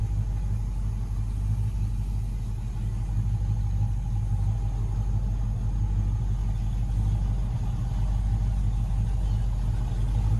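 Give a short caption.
1956 Ford F100 custom pickup's engine idling steadily with a deep, even low hum.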